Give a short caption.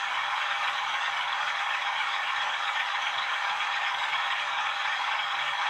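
DCC sound decoders in OO gauge model diesel locomotives (Class 37, Class 50s and a Class 66) all ticking over at idle together through their small onboard speakers. The result is a steady, thin diesel idle with no deep bass.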